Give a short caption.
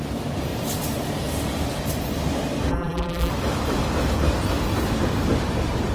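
A freight train of autorack cars rolling steadily past, its wheels rumbling on the rails, with a few short sharp high clicks or squeaks from the wheels and cars.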